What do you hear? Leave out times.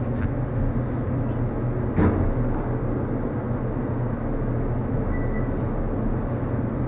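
Westinghouse bottom-drive elevator car running down with a steady hum.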